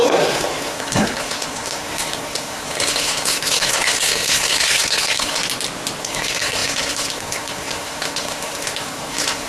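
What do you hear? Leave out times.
Clear plastic bag crinkling in irregular bursts as it is handled and squeezed around a foam donut squishy.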